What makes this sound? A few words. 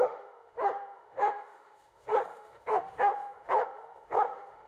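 dog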